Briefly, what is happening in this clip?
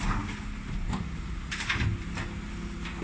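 Dennis Elite 6 bin lorry's engine running steadily as its Terberg OmniDEL lift raises, tips and lowers pairs of plastic wheelie bins, with repeated sharp bangs and clatters as the bins knock against the lift.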